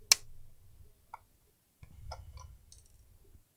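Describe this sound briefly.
Screwdriver working at the metal case of a PC power supply: scattered sharp clicks of metal on metal.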